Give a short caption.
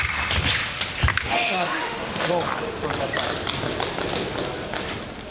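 Fencing footwork and blade action: feet stamping and sliding on the piste with sharp clicks of blades, and short voices in between.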